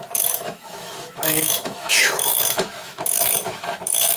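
Socket ratchet wrench clicking in short strokes, about six in a row, as it cranks a vise screw tight against the heavy load of a tin can being crushed.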